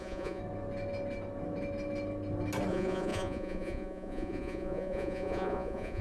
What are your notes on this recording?
The same elevator from ground floor to 5th floor